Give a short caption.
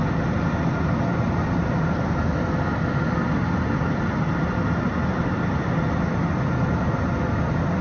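Steady cabin noise in a Pilatus PC-24 business jet in flight: the deep rumble of its twin Williams FJ44 turbofan engines and the airflow, with a few faint steady whining tones above it, as the jet descends on approach.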